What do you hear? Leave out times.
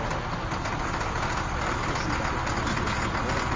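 Diesel engine of a motor grader idling steadily.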